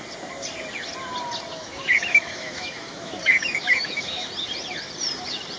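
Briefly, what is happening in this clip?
Wild birds chirping and calling over a steady outdoor hiss.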